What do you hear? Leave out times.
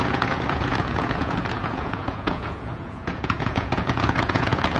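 Fireworks fired in rapid succession from the sides of a skyscraper: a dense, continuous barrage of cracks and bangs.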